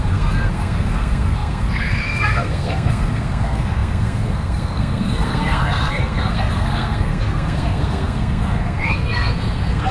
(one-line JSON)
{"title": "Zhongshan Park, 羅東鎮集祥里 - in the Park", "date": "2014-07-27 17:00:00", "description": "In the park, Children's play area, Traffic Sound", "latitude": "24.68", "longitude": "121.77", "altitude": "12", "timezone": "Asia/Taipei"}